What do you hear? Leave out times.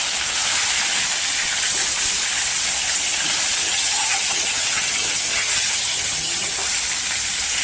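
Turmeric-and-salt-marinated fish pieces frying in hot oil in a kadai.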